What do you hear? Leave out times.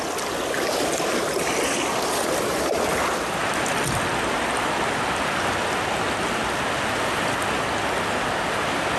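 Shallow river rapids rushing steadily.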